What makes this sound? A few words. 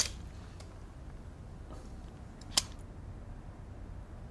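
caulking gun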